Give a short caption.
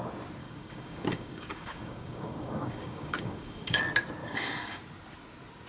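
Bright clinks of a hard object against glass or crockery.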